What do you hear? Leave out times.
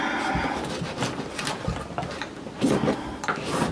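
A whittling knife slicing into damp wood in a run of short cutting strokes.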